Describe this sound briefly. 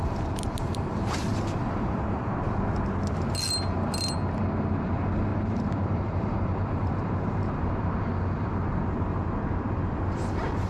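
Spinning reel cranked steadily as a lure is retrieved, its gears and handle turning over a steady low hum.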